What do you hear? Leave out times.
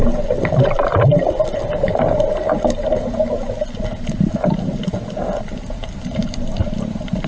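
Underwater sound through an action camera's waterproof housing during a spearfishing dive.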